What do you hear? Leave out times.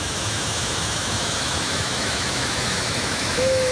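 Waterfall pouring into a plunge pool: a steady rush of falling water.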